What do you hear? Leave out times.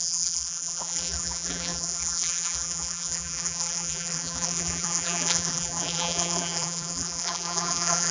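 Steady, high-pitched chorus of insects, with a few faint, short sounds over it.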